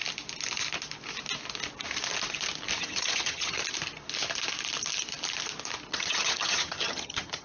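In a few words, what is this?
plastic bag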